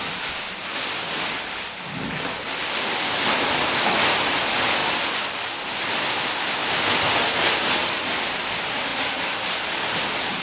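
A dense rushing noise, like surf, swelling and easing in slow waves, loudest about three and a half seconds in and again about six and a half seconds in.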